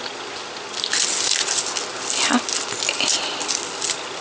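Beaded necklaces and metal chains of costume jewelry clinking and rattling as they are rummaged through by hand and a tangled multi-strand seed bead necklace is lifted out of the pile. The jingling is a quick run of light clicks that starts about a second in and dies away near the end.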